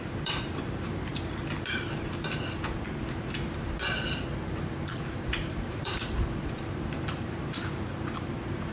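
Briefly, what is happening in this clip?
Close-up eating of black bean noodles: wet chewing and slurping, with scattered short clicks of metal chopsticks against the bowl, over a steady low hum.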